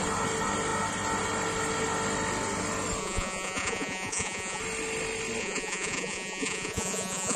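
Global Power GPMK4 electric pressure washer, a 3 kW motor driving a ceramic plunger pump, running with a steady hum. About six and a half seconds in, a louder hiss of the high-pressure water jet from the long gun takes over for a second or so.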